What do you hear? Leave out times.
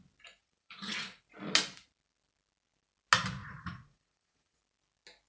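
Plastic Lego pieces of a police helicopter model being handled and fitted together: a few sharp clicks and rattles with brief soft rustles in between.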